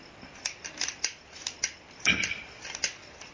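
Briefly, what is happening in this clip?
Number wheels of a five-digit combination steering-wheel lock being rolled by thumb back to zero, giving irregular small clicks as they step from digit to digit.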